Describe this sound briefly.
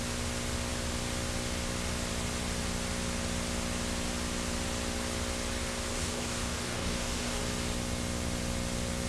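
Steady tape hiss with a low mains hum from a VHS tape's audio track.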